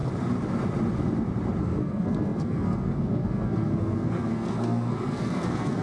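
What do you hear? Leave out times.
Cabin sound of a 2011 MINI Cooper S (R56 LCI) 1.6-litre turbocharged four-cylinder at track pace. The engine note climbs and drops back repeatedly through gear changes and lifts, over a steady hiss of tyres on wet pavement.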